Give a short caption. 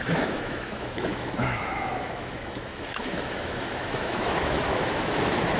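Waves washing and breaking over jetty rocks.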